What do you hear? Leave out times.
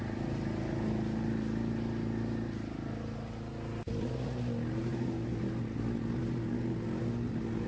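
Side-by-side UTV engine running steadily while it drives a rough dirt trail, heard from on board.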